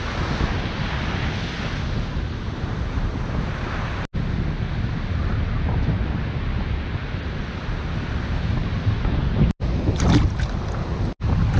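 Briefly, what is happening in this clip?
Surf breaking on a beach, with wind buffeting the microphone.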